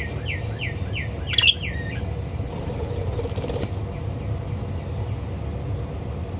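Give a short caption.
Pet budgies and cockatiels chirping.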